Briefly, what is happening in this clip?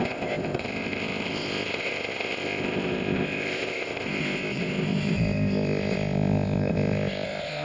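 ČZ 250 cc two-stroke motocross motorcycle engine running hard while towing a skier on snow. The revs keep rising and falling as the throttle is worked through the turns.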